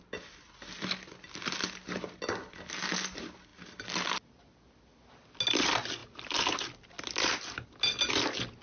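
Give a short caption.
Hands kneading and squeezing slime, giving fast crackling clicks and squelches as trapped air pops. Later, clear slime packed with foam beads (floam) is pressed, crunching and crackling. There are two brief silences where one clip gives way to the next.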